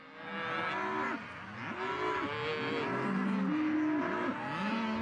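A herd of cattle mooing, several cows calling at once, their calls overlapping and sliding up and down in pitch.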